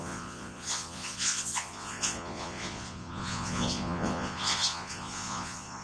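Irregular crackling rustles of grass and dry leaves, close by, as a long-tailed macaque forages through them with its hands.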